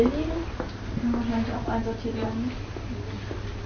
cologne, apostelnstr, buchhandlung koenig
inside cologne's most famous art book store in the morning time
soundmap nrw - social ambiences and topographic field recordings
apostelnstr, buchhandlung könig, May 2008